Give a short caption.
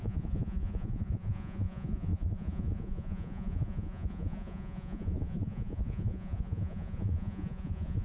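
Steady wind rumble on the microphone of a small boat under way, with the low hum of its motor running underneath.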